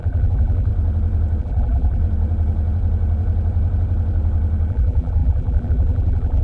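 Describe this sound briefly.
Peugeot 106 Rallye rally car's engine idling steadily, heard from inside the cabin.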